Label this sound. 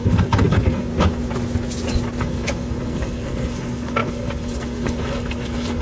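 refrigerator drawer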